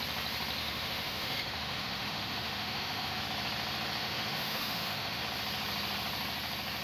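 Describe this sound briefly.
Large sawmill band saw running steadily while ripping a thick log slab fed by hand: a constant motor hum under the steady noise of the blade cutting through the wood.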